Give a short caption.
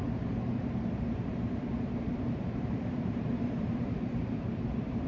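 Interior running noise of a Korail Suin-Bundang line electric commuter train travelling through a tunnel.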